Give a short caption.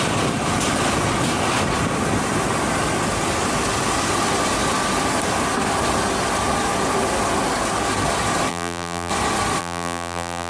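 Trieste–Opicina tram running on its track, heard from inside the car.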